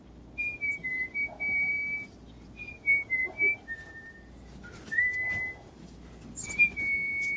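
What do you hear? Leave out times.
A person whistling a slow tune: clear held notes that step down and slide between pitches, in short phrases with brief pauses between them.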